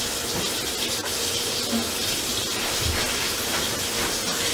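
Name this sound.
hiss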